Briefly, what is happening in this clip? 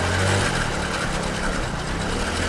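Small motorbike engine running under power while its rear wheel spins in river water, churning up spray. The engine's hum shifts in pitch a little over a steady hiss of splashing water.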